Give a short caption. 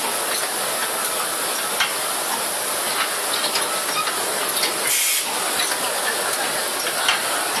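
Zanetti automatic ball-valve test and assembly machine running: a steady loud hiss.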